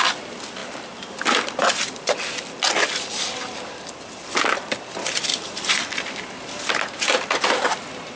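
Gloved hands digging moist soil out of a plastic planting tray and tipping it into a plastic basin: a scattered series of short scrapes and crunches.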